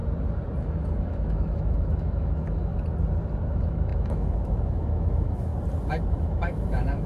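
Steady low drone of a car's tyres and engine heard from inside the cabin while driving at speed. Faint voices come through about six seconds in.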